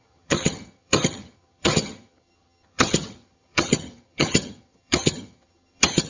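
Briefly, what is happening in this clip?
Nail gun shooting nails through the metal ferrules of paint brushes into their wooden handles.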